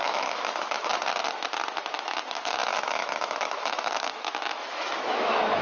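Feu de joie: SAR21 rifles fired in a rapid, rippling run of shots down the ranks, a dense crackle of reports that thins out and stops about five seconds in.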